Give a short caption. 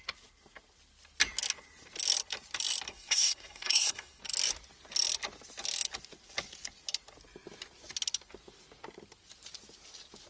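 Hand socket ratchet clicking as it drives in the mounting bolt of a car seatbelt buckle tensioner.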